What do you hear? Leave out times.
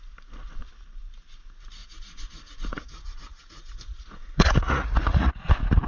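Rustling of brush and dry leaf litter, with twigs snapping and branches scraping past.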